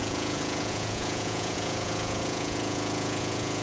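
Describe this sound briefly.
Outrigger fishing boat's engine running steadily under way, loud.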